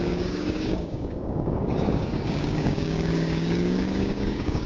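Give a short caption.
Pickup truck engine revving hard and held at high revs while its tires spin through mud.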